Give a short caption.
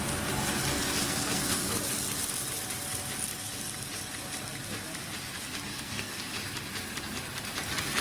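Twin-screw snack food extrusion line running.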